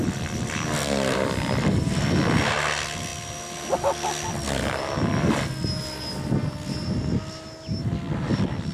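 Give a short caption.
Radio-controlled helicopter in aerobatic flight: rotor blades and motor whining, the pitch and loudness sweeping up and down as it flips and swoops, over a steady high whine.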